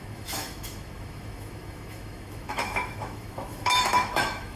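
Steel frying pan and metal spatula clanking against the gas burner grate as the pan is handled: several ringing metallic knocks in the second half, the loudest about four seconds in.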